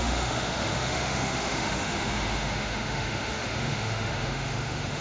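Intercity bus's diesel engine droning low as it drives away on a rain-soaked road, its tyres hissing on the wet asphalt. The engine is loudest at the start and fades, under a steady hiss of rain and traffic.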